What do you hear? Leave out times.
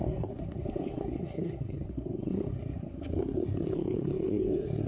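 Single-cylinder Honda dirt bike engine being ridden along a trail, its pitch rising and falling again and again as the throttle is opened and closed.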